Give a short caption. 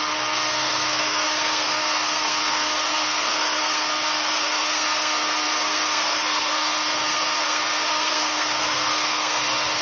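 Mechanical paint mixer motor running steadily while catalyst is slowly stirred into primer. It makes a constant motor whine with hiss that does not change.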